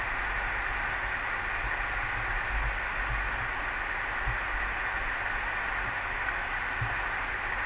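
Steady, even hiss of outdoor background noise, with a few soft low bumps under it.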